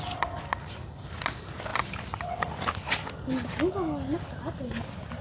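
Scattered sharp clicks and taps of handling noise at irregular intervals, under low murmured voices. One short murmured "ừ" comes about three and a half seconds in.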